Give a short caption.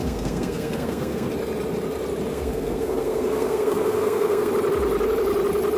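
Scale RC rock crawlers (Axial SCX10 trucks) with their electric motors and gearboxes whining steadily as they crawl over rocky ground.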